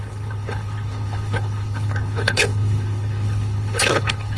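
Metal tools and parts clinking a few times as the throttle body's bolts come out and the throttle body is lifted free, with two sharper clinks in the second half. A steady low hum runs underneath.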